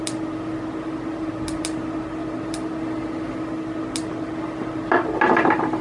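Push button on a small plastic bicycle tail light clicking several times, often in quick pairs, as the light is switched through its modes and off, over a steady low hum. About five seconds in, the plastic light clatters down onto a wooden table, with one more click near the end.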